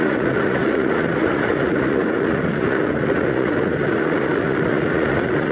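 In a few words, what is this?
RC plane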